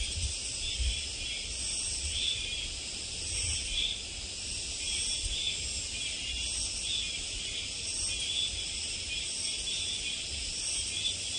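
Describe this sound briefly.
A steady, high-pitched chorus of summer insects singing, a shrill, pulsing trill.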